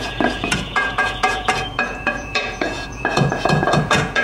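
A spoon stirring stew in a stainless steel pot, knocking and scraping against the metal about four times a second, and the pot rings after each knock.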